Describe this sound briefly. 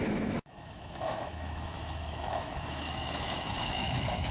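Outdoor road noise with wind on the microphone.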